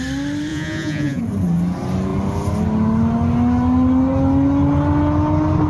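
Four-cylinder drag car engine accelerating hard at high revs. The pitch climbs, drops sharply at a gear change about a second in, climbs steadily again and drops at another shift near the end, growing louder throughout.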